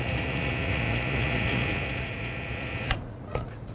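Motorized pipette controller whirring steadily as it dispenses lysis buffer through a serological pipette into a tube. The motor cuts off suddenly about three seconds in, followed by a couple of light clicks.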